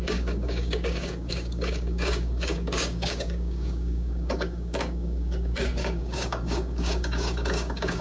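Hand screwdriver driving small screws into the top cover of a Singer sewing machine: a quiet, irregular run of small clicks and scrapes from the bit and the screw threads, with a sharper click just before six seconds and another at about nine.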